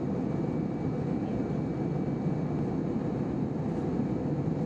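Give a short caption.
Steady cabin noise of an Airbus A320-232 in flight, heard from a window seat beside its IAE V2500 engine: a dense, even rumble of engine and airflow.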